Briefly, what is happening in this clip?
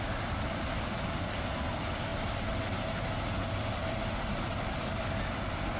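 Steady rushing of a large fountain's water jets, unbroken throughout, with a low rumble underneath.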